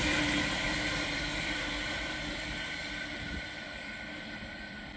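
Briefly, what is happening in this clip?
Empty Aurizon coal train passing.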